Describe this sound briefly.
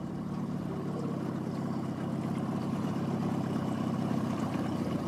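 A jon boat's outboard motor running steadily.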